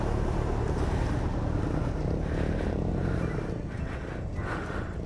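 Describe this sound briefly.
Motor vehicles running through floodwater on a road, with water splashing and wind on the microphone.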